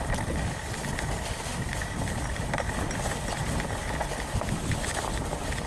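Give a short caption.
Mountain bike rolling along a trail covered in dry fallen leaves: tyres crunching through the leaves and the bike rattling over bumps, with a heavy low rumble of wind on the mic.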